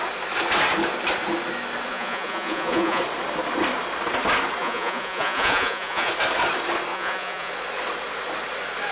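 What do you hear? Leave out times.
Backhoe loader's diesel engine running under load, with irregular knocks and scrapes from the bucket working piled dirt.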